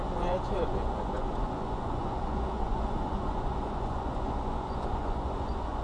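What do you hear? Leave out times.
Car driving slowly along a gravel lane, heard from inside the cabin: a steady rumble of engine and tyres on loose gravel.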